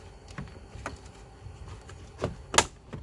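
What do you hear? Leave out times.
Scattered plastic clicks and knocks as a truck's cab fuse box and its wiring harness are handled and pushed back into their mount under the dashboard.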